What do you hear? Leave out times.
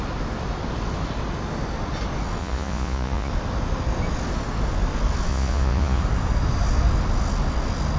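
City street ambience.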